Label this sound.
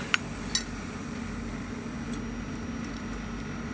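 metal sheet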